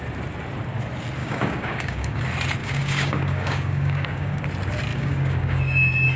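Large melon leaves and vines rustling as they are handled, with a few sharp clicks. A steady low hum runs underneath, and a short high chirp comes about five and a half seconds in.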